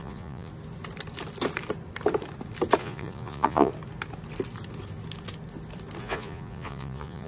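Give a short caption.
Hands crushing and crumbling a soft, dusty block of dyed chalk.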